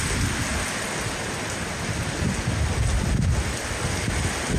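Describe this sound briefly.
Heavy rain pouring down steadily, with irregular gusts of wind buffeting the microphone in low rumbles.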